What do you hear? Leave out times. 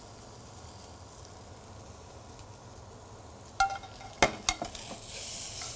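Halibut and butter sizzling softly in a stainless frying pan.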